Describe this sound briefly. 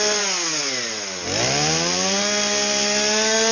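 Two-stroke chainsaw fitted with a small dime-tip carving bar, running at high revs; its pitch drops sharply and climbs back several times, wavering while the bar's nose cuts. The saw is nicking short angled cuts into the wood with the tip of the bar to make a morel mushroom's ridged texture.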